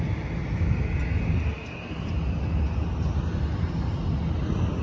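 Airport ramp noise: an uneven low rumble, like wind on the microphone, under a thin high whine from turbine machinery that climbs slightly in pitch over the first two seconds and then holds steady.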